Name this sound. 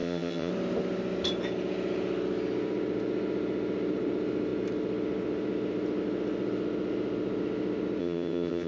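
boat engine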